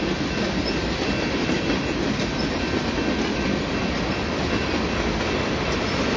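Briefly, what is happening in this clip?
Tank cars of a freight train rolling past at steady speed: a continuous rumble of steel wheels on rail with faint high ringing tones from the wheels.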